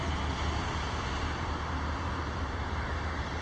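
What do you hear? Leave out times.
Steady road traffic noise.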